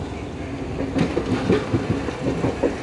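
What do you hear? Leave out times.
Express train coach rolling slowly into a station, heard from aboard. Its wheels clack irregularly over rail joints and points.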